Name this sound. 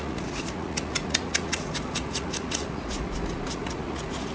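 ink blending tool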